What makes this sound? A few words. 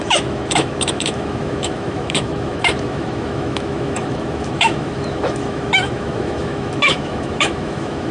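cat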